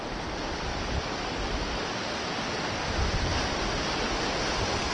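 Rushing whitewater of a river rapid, a steady continuous hiss of water heard from a cataraft as it enters the rapid.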